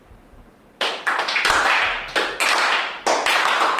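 A small group applauding, starting suddenly about a second in, with single claps standing out sharply.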